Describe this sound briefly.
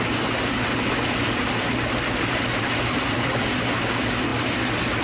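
A creek running: a steady, unchanging rush of water.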